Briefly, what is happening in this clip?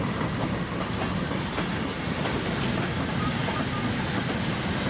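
Steam tank locomotive blowing its whistle: a short faint toot.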